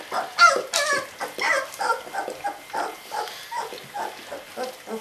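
Young puppies squealing and whimpering in a rapid run of short, high cries, about three a second.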